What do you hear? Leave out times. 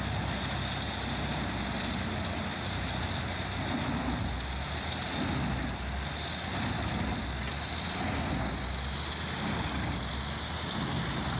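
Eschlböck Biber 84 wood chipper and its Steyr tractor running steadily under load, chipping logs and branches fed by the crane, with a steady high whine over the machinery drone.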